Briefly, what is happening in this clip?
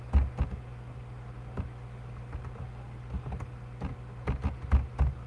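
Typing on a computer keyboard in two quick runs of keystrokes, over a steady low hum.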